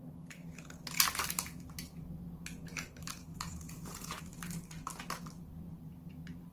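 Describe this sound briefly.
Utility knife blade shaving a hard, dry bar of Lux soap: crisp scraping and crumbling in short runs of strokes with brief pauses between them.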